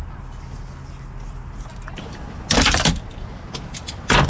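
Locking C-clamp pliers being released and pulled off a brass piano hinge and wooden hatch: two loud clacks about a second and a half apart, over a steady low hum.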